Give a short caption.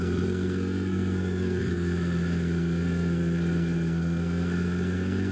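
Heavily tuned Nissan GT-R's twin-turbo V6 running at idle, blipped to a short rev and back down a few times.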